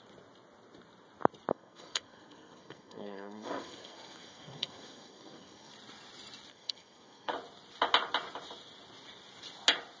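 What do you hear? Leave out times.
Handling noises from lifting a smoked turkey out of a steel drum smoker into an aluminium foil roasting pan: scattered sharp clicks and knocks and several short rustling, crinkling bursts.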